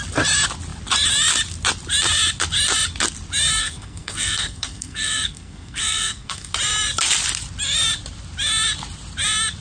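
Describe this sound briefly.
An animal calling over and over, each short call wavering in pitch.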